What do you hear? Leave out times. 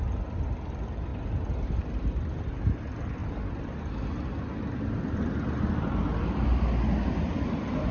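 City street traffic with wind rumbling on the microphone of a moving bicycle.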